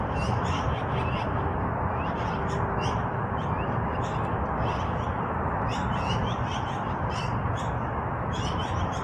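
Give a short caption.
Yellow-billed magpies calling: a dense run of short, harsh calls, one after another, over a steady rushing background noise.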